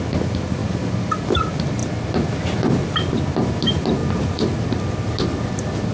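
Marker pen writing on a glass lightboard: faint, irregular taps and short squeaks as the letters are drawn.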